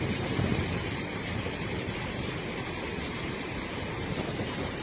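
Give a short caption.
Muddy floodwater rushing down a flooded wadi after heavy rain.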